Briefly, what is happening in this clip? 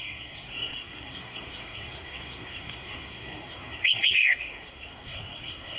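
Female red-whiskered bulbul calling.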